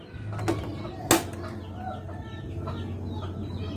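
Gas stove burner being lit, with two sharp clicks about a second in; chickens cluck faintly in the background.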